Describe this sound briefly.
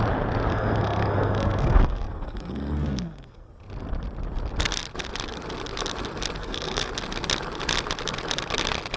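ParkZone T-28 RC plane's electric motor and propeller whirring with wind rush.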